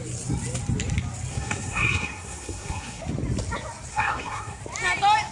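Distant voices of children and adults calling out in short, scattered shouts over a low steady rumble.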